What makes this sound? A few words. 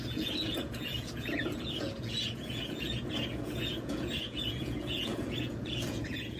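birds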